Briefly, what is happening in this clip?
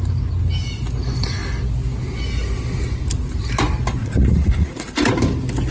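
Plastic wire-harness connectors being unplugged from a heat pump pool heater's control board.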